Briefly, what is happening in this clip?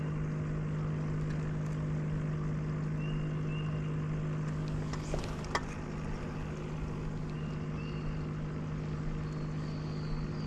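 Electric trolling motor on a small fishing boat running with a steady low hum.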